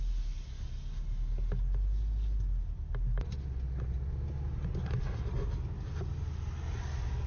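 Inside the cabin of a Subaru Impreza WRX STi as it is driven: its turbocharged flat-four engine runs steadily with road noise, with a click and a change in the engine note about three seconds in.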